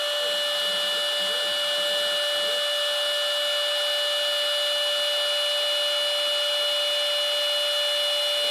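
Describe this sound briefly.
The router spindle of a homebuilt CNC mill runs with a steady high-pitched whine while its small bit cuts hexagonal pockets in florist foam.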